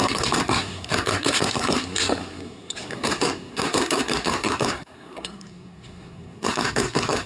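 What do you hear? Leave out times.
Paintball marker firing in quick bursts of sharp pops, three strings of shots with a low steady hum under them.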